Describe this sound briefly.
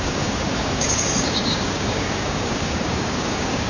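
Steady outdoor background hiss with a bird's short, high two-note call.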